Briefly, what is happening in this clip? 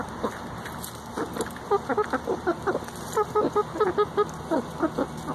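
Hens clucking in short, quick notes while dust bathing.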